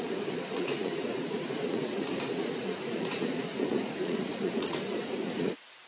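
Computer mouse button clicking about five times, most clicks a quick double snap of press and release, over a faint steady low hum. The audio drops out to silence near the end.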